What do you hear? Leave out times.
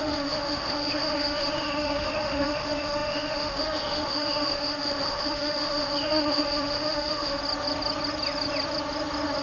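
Honeybees buzzing: a steady, even drone of wingbeats.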